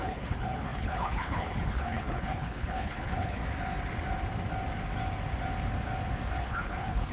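JR 213 series electric train standing at the platform, giving off one steady, unbroken tone from its running electrical equipment over a low outdoor rumble.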